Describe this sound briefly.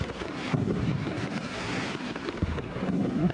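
Fireworks display going off in a continuous barrage: many sharp bangs and crackles, one after another, over low booms.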